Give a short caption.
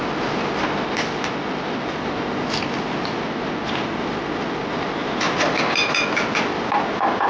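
Kitchen knife chopping bamboo shoots on a wooden chopping board.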